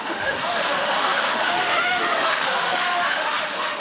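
Audience laughter: a loud, crowd-wide swell of laughing that builds just after the start and eases off near the end.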